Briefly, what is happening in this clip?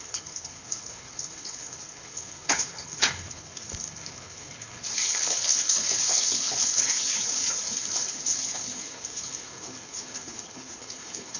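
Eggs frying in a metal pan.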